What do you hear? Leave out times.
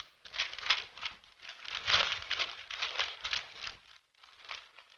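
Rolling pin pressing tart dough between two sheets of baking parchment.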